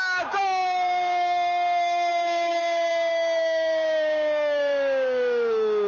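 A football commentator's drawn-out goal call: one long held shout of "Gol!" that breaks briefly about half a second in, is then held at a steady pitch for over five seconds, and drops in pitch as it ends.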